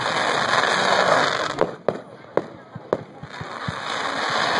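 Aerial fireworks: a steady hiss, then one sharp, loud bang just under two seconds in and three fainter pops after it. The hiss builds again near the end.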